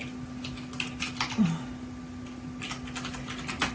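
A few faint, irregular keystrokes and clicks on a computer keyboard, over a low, steady hum.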